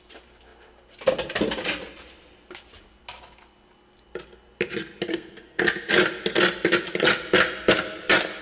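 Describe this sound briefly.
Freezer frost crunching.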